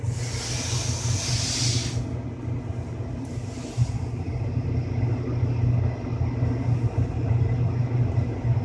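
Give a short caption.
Trane XE80 gas furnace running with its draft inducer motor and blower on, a steady low hum.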